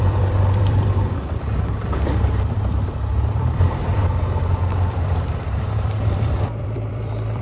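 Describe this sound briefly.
JCB 3DX backhoe loader's four-cylinder diesel engine running steadily as the machine drives along a road.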